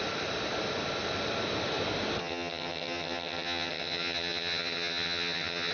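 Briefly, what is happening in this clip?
Jet engines running: a steady rushing noise with a thin, high whine over it.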